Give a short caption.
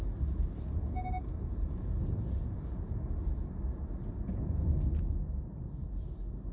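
Steady low rumble of a car driving at road speed, tyre and engine noise heard from inside the car.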